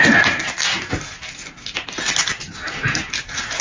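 A short high-pitched whine at the very start, then dried red chili peppers broken and crumbled between the fingers: scattered faint crackles and rustles.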